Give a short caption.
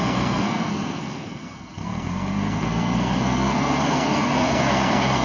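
JCB 3DX Super backhoe loader's diesel engine working as the machine pushes soil with its front loader bucket.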